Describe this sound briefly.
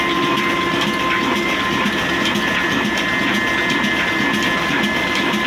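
A 26 hp 'Kala' horizontal diesel engine with a large flywheel running steadily under belt drive. It makes a continuous dense mechanical clatter, with a thin steady whine, from the engine and its belt, pulleys and line shaft.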